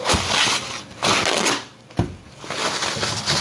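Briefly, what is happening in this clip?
Paper towel torn from a roll.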